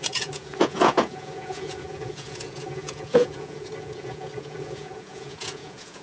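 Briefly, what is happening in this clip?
A 1.5 mm copper wire being coiled and lowered into a glass jar.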